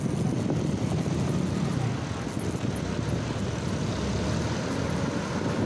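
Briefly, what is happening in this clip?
Street traffic.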